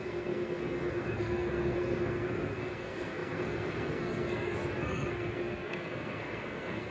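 Street traffic passing on a busy city boulevard: steady engine and tyre noise with a constant low hum that fades out near the end.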